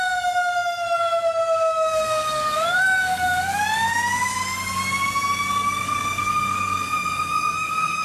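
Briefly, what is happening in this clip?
Fire engine's Detroit Series 60 diesel running as the rig pulls out, growing slowly louder.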